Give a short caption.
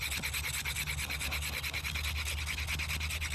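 A pruning saw cuts through a green hazel stick in a few quick strokes.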